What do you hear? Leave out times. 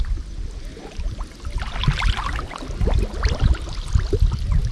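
Water splashing and sloshing.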